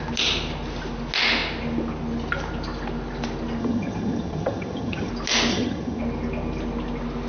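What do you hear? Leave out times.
Water dripping in a small echoing concrete room.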